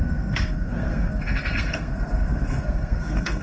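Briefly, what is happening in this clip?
Hand tools worked on a seized brake-caliper bolt, a long bar levered on a socket.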